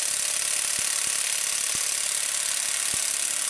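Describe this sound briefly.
Brushless half-inch cordless impact wrench hammering steadily in its low mode on the crankshaft bolt, drawing the harmonic balancer onto the crank of a Hemi V8.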